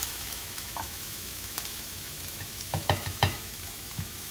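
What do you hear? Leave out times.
Scrambled eggs and salami sizzling in a nonstick frying pan, with a slotted spatula scraping and scooping through them and a few short knocks.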